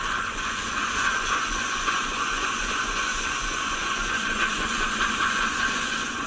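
Toboggan sled running fast down a curving metal chute: a steady rushing hiss of the sled on the track.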